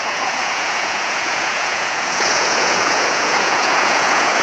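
Sea surf breaking and washing up a sandy beach in a steady rushing wash. A sharp click comes about halfway through, and the wash is louder after it.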